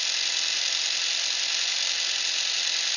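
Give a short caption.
Small electric motor of a 1/24 RC car conversion running steadily, driving a 3D-printed plastic gearbox and rear driveshaft: an even, high whir that holds its pitch throughout.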